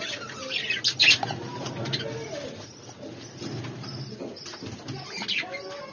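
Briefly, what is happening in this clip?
Birds cooing and calling in the background, with some wing flapping.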